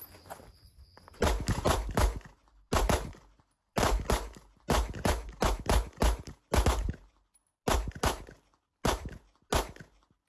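Pistol shots from a Walther PDP F-series 9mm handgun. About twenty rapid shots are fired in quick strings with short pauses, starting about a second in and stopping about nine and a half seconds in as the magazines run empty.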